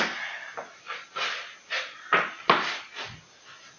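A skateboard deck without wheels knocking and scraping on a laminate floor as feet step on and off it, in a string of about six short knocks and scuffs.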